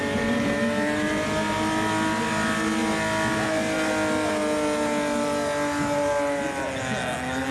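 BMW E30 drift car's engine held at high, steady revs as it spins its rear tyres in smoky donuts, with tyre noise underneath. The engine pitch eases slightly lower near the end.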